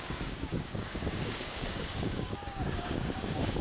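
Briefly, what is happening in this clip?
Small waves washing and breaking on a pebble shore, the hiss swelling and ebbing.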